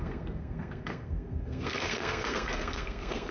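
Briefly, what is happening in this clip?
Plastic bag of shredded mozzarella crinkling as it is shaken and squeezed to sprinkle the cheese, in uneven bursts.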